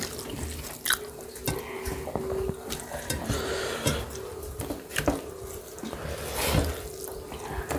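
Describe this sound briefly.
Two people eating rice and chicken-spinach curry with their hands from steel plates: soft wet chewing and the squish of rice being mixed by hand, with scattered small clicks. A faint steady hum runs underneath.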